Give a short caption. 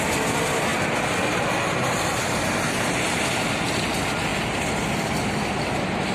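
Steady outdoor noise of a large construction site, an even rushing hiss with no distinct knocks or voices standing out.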